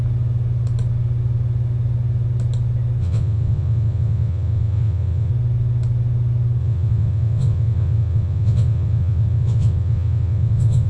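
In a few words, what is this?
computer mouse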